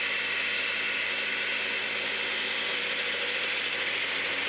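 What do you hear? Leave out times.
Kubota B3030 compact tractor's three-cylinder diesel engine running steadily under load, driving its front-mounted snowblower through snow.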